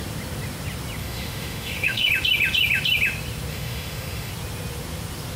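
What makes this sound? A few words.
bird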